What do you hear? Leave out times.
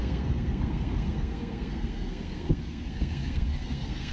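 A car driving with wind buffeting the microphone at an open window over a steady low road rumble.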